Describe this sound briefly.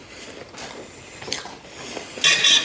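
A person biting and chewing a mouthful of food, with faint mouth sounds.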